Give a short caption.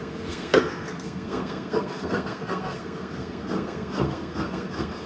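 Fabric shears snipping through fusible interfacing on a wooden table.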